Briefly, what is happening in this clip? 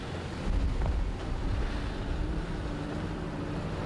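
Four-wheel-drive vehicles driving past slowly on a dirt track.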